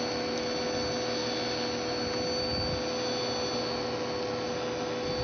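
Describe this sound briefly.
Vacuum cleaner running steadily with its bare open hose sucking fluffy lint and fine dust out of carpet: a constant rush of air with a steady motor whine, and a few faint ticks of debris going up the hose.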